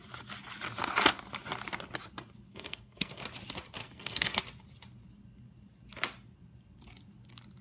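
Paper and plastic packaging rustling, crinkling and tearing as a mailed item is unwrapped by hand, in dense bursts for about five seconds, then one more short burst and a few faint crinkles.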